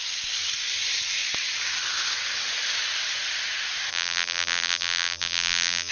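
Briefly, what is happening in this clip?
Model passenger train running on its track, with a steady hissing rattle from its motor and wheels.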